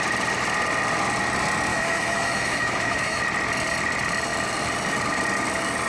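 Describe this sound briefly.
Small vintage moped engines running steadily on the move.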